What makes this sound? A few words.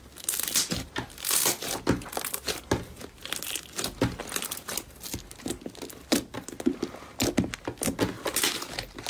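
slime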